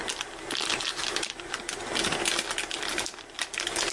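Metallised anti-static bag crinkling as fingers work a solid-state drive out of it, with a dense run of irregular crackles.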